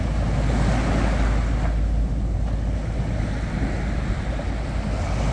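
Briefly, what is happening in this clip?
Small sea waves breaking and washing up onto a sandy beach.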